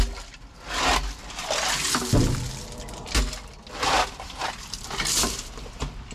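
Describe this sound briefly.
A post-hole digger's metal blades driven again and again into wet gravel, making irregular sharp crunching strikes with scraping and grinding of stones between them.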